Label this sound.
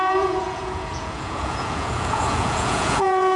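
train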